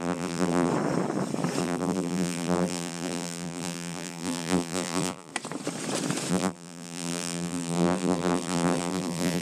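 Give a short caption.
Mountain bike riding fast down a dirt trail: steady rumble of tyres over dirt and rocks with the bike rattling and knocking over bumps.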